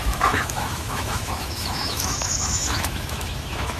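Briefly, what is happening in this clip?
Dogs panting faintly as they move about, with scattered light steps on sandy dirt.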